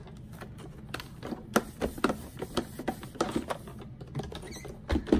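Irregular small clicks, knocks and rubbing of hard plastic as an iRobot Roomba i7 robot vacuum's body and parts are handled and cleaned, growing louder and more frequent near the end.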